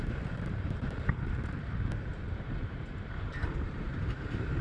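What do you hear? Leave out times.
Strong wind buffeting a GoPro camera's microphone.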